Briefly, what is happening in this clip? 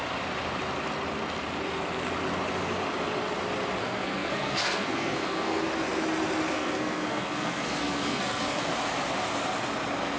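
Steady road traffic noise.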